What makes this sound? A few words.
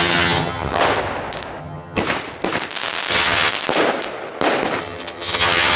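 fireworks battery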